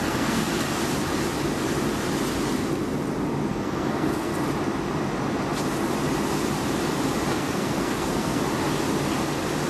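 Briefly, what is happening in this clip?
Steady, loud rumble and hiss of a fire engine's pump running while a firefighter's hose stream sprays water onto a burning pickup truck. The noise runs unbroken, with no sudden events.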